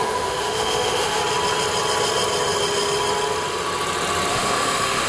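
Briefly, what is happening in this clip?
Cylindrical grinder's wheel grinding a spin-dryer motor rotor shaft under flowing coolant.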